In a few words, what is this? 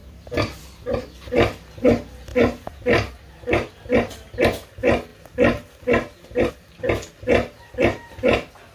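pig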